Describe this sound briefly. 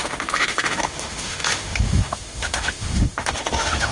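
Food preparation by hand: a knife tapping in quick runs on a wooden board, and a wooden pestle knocking in a clay mortar as shredded green mango is mixed, with scattered sharper clicks and a few dull thumps.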